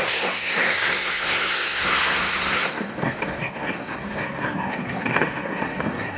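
Small narrow-gauge steam locomotive letting off steam: a loud, steady hiss that weakens sharply about three seconds in, carries on more quietly, and cuts off abruptly shortly before the end.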